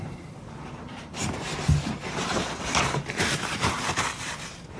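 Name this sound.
knife on cutting board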